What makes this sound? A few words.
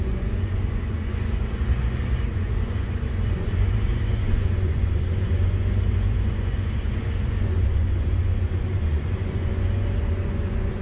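bus engine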